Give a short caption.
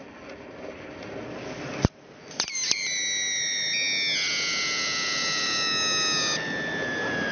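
About 2,000 volts from a microwave oven transformer arcing and burning through a green dandelion stalk. A few sharp cracks come first.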